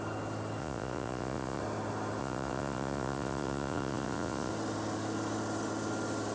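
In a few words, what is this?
bulldozer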